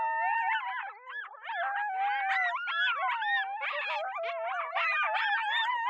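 Several canines howling together: overlapping, wavering howls that slide up and down in pitch, mixed with quick yips.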